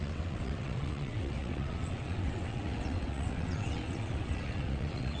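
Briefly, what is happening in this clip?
City-square ambience: a steady rumble of traffic with a murmur of people, and a few faint high bird chirps.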